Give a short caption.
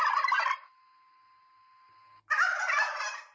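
Domestic turkeys gobbling.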